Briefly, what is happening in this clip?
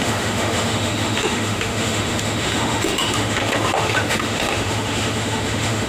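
Small metallic clicks and clinks as the cylinder head cover of a Bajaj Discover 100T engine is worked loose and lifted off by hand.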